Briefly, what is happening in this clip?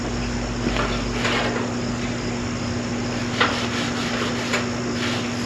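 Hand wiping and handling of a loose steel car fender: scattered soft knocks, taps and rubbing as a rag is worked over the panel, over a steady background hum.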